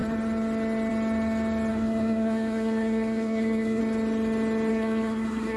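Hydraulic power unit of a scrap metal baler, its electric motor and pump running with a steady pitched hum, the tone shifting slightly near the end.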